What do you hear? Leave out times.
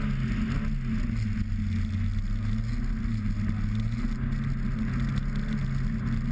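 Car engine repeatedly revving up and dropping back as the car accelerates out of turns and lifts off into the next ones, over a steady rushing hiss.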